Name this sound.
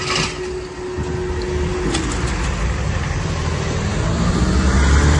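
van engine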